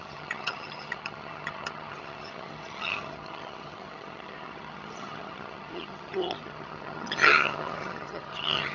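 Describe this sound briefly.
The engine of the vehicle towing the boat trailer runs steadily at low speed, a constant hum.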